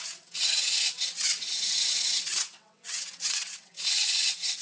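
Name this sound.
robot motor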